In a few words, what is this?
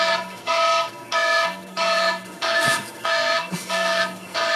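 alarm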